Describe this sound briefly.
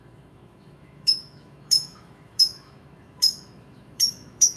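Lovebird calling with shrill, sharp chirps: a few single chirps.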